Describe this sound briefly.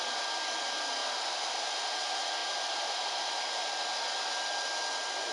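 Electric blower motor running at full speed with a rushing of air and a steady high whine.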